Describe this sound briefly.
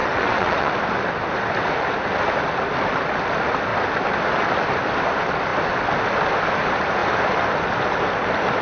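Steady rush of water spilling over a small stepped rock-ledge waterfall and running over the stones of a shallow creek.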